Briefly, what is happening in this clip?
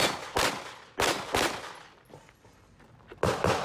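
Pistol shots fired in a practical-shooting stage: rapid pairs and short strings of shots.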